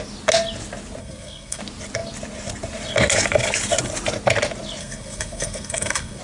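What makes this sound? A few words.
battery installation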